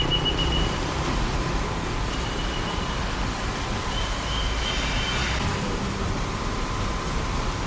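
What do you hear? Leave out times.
Steady road traffic noise from cars driving along a busy city street.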